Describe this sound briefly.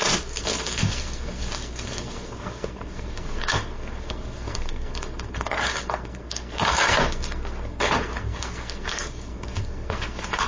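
Sealed trading-card boxes being handled and unwrapped: scattered short rustles and scrapes of plastic wrap and cardboard.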